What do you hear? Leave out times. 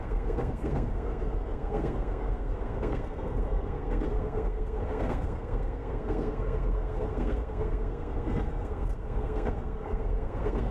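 Diesel train running along the line, heard from on board: a steady running noise with repeated wheel clicks over the rail joints.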